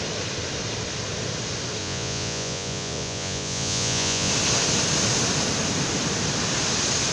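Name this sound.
ocean surf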